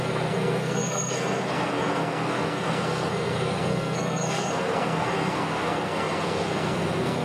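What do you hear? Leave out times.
Sound module of a Liliput model Matisa tamping machine playing the recorded engine of the original tamper through the model's small speaker.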